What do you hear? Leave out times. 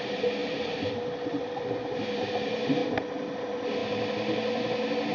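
Electric thrusters of an underwater ROV running, heard through the water as a steady whir with a constant hum, rising and falling a little in loudness as the vehicle manoeuvres.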